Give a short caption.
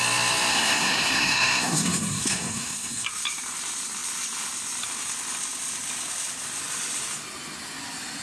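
Automatic wood copy lathe cutting a spinning wooden handle blank: a loud, dense cutting noise with steady tones.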